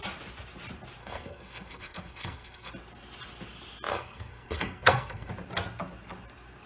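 Bar clamps being handled on a glued-up veneer post: scattered sharp clicks and knocks, the loudest about four and a half seconds in. The sound cuts off near the end.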